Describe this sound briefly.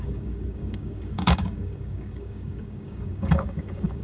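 A few faint clicks and rustles of thin hookup wire being handled and its insulation stripped.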